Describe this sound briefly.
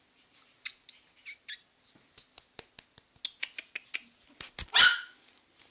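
A small dog barking.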